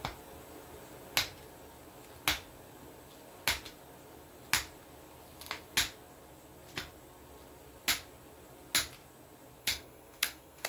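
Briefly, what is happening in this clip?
A hand file pushed in short strokes along the edge of a forged steel knife blade.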